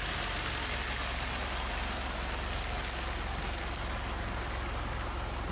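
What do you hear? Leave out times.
Steady rain on a wet road with the low, even hum of an idling car engine underneath.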